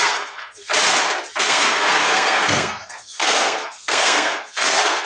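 Shelled maize kernels tossed and caught in a flat woven winnowing basket (rusero), rattling and rushing in about six bursts as the chaff is winnowed off.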